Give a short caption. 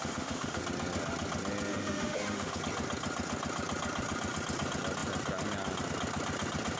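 Small diesel boat engine running steadily with a fast, even beat, driving the ferry across the river.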